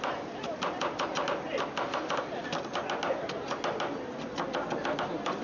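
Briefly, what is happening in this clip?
Two metal spatulas chopping an Oreo cookie on the steel cold plate of a rolled-ice-cream stand.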